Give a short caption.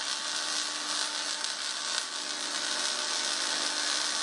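MIG welder arc crackling and hissing steadily as a steel exhaust part is welded.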